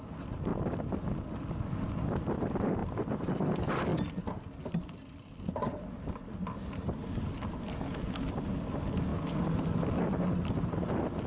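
Bicycle riding over a bumpy dirt forest trail: wind buffeting the action camera's microphone, with irregular rattles and knocks from the bike jolting over the rough ground.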